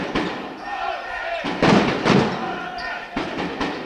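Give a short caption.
A basketball bouncing on a hardwood sports-hall floor, making repeated sharp bounces with echo from the large hall.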